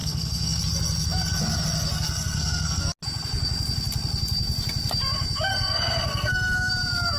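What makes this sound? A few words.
rooster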